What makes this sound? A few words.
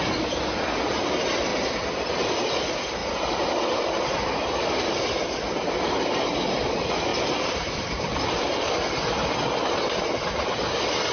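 passenger train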